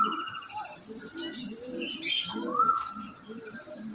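Domestic Andhra pigeons cooing in low, pulsing phrases, with faint high chirping and trilling from other small birds.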